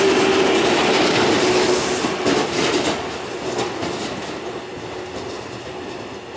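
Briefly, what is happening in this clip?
Tokyu 5050 series electric train running past on a tight curve: a dense rumble and clatter of wheels on rail, with held wheel-squeal tones.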